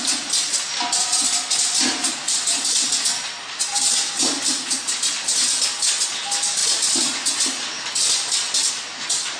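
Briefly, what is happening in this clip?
Automatic LPG cylinder filling line at work: fast clicking and rattling from the filling heads and conveyor, broken by sharp hisses.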